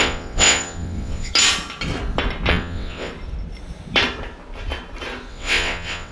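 Steel chain sprocket and shaft being handled on a steel-plate work table: a series of separate metal clanks and knocks, some with a brief ring.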